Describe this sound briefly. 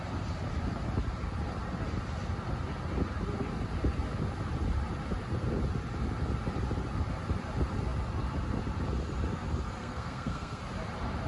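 ED75-hauled 12-series passenger coach train running on the rails: a steady rumble of wheels and running gear.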